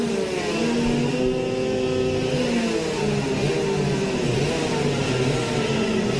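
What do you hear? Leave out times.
Several go-kart engines idling together at slightly different pitches.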